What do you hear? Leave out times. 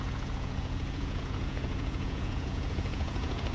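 Helicopters hovering low over the pad, rotor and engine running steadily.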